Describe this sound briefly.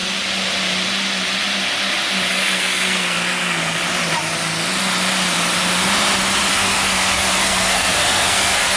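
Turbocharged super stock pulling tractor engine revving in pulses at the line with a rising turbo whine.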